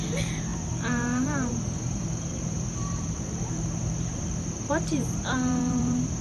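Crickets chirring in a steady high-pitched drone over a low steady hum, with a woman's voice making two short hummed sounds, one about half a second in and one near the end.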